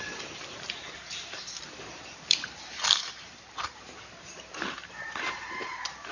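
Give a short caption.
Crunching and chewing of crispy fried chicken skin.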